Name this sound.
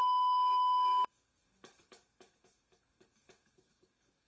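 test tone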